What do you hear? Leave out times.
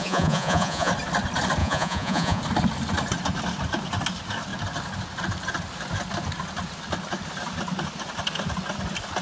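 Single horse trotting on grass while pulling a four-wheeled, wooden-spoked carriage: steady hoofbeats with a rapid rattling clatter from the carriage and harness.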